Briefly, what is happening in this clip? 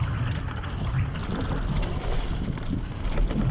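Mountain bike descending a dirt trail at speed: wind buffeting the camera microphone in a heavy, steady rumble, with the tyres running over dirt and frequent knocks and rattles from the bike over bumps.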